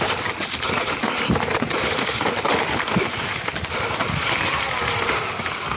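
Mountain bike rolling fast down a rocky, leaf-covered trail: tyres crunching over loose stones and dry leaves, with irregular knocks and rattles as the bike hits rocks.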